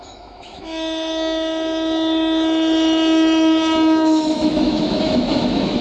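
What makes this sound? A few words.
passing train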